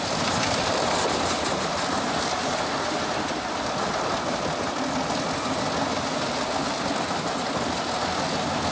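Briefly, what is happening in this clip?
Large crane-fed wood chipper running steadily and loudly, chipping logs as they are drawn in through its in-feed rollers.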